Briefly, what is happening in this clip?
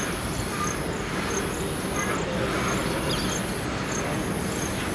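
Insects trilling.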